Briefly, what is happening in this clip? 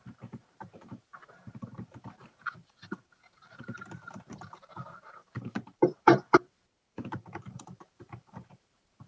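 Someone typing on a computer keyboard: a run of irregular keystrokes.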